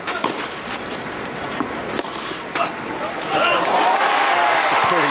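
Tennis ball struck by rackets on a grass court: a serve and a short rally of sharp hits over about three and a half seconds. About three seconds in, the crowd breaks into loud cheering and shouting as the point is won.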